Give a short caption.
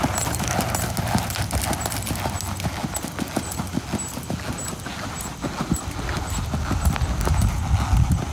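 Horse's hoofbeats on the sand footing of a riding arena, fading as the horse moves away and growing louder again as it comes back.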